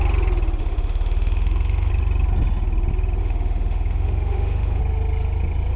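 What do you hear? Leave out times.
Massey Ferguson 9000 tractor's naturally aspirated diesel engine, with an inline injection pump and no turbo, running under load while it pulls a plough through hard soil.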